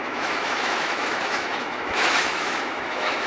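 Plastic courier packet rustling and crinkling as hands handle and pull it open, with a louder crinkle about two seconds in, over a steady background hiss.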